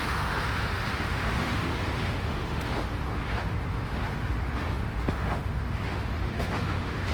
waves on stony beach, footsteps in shingle